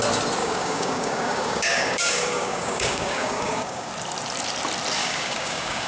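Hot oil sizzling steadily in a deep-frying kadai. In the first half there are several sharp metal clinks and taps, the loudest near the middle, as a wire-mesh strainer of fried snacks knocks against a steel tray.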